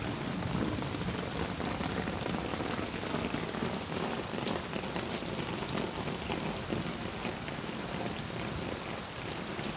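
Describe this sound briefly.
Heavy rain pelting the water surface of small plastic-basin ponds and the ground around them.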